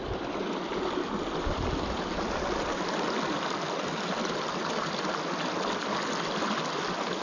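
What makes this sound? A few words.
stream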